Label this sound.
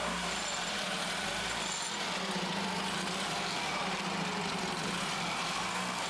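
outboard motor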